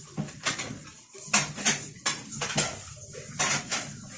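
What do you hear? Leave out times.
Metal spoon and fork clinking and scraping against a ceramic plate of noodles, in many irregular sharp clicks while eating.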